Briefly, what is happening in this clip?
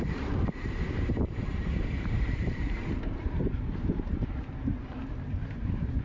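Mountain bike riding a dirt trail: wind rushing over the microphone and tyre rumble, with frequent rattles and knocks from the bike over rough ground.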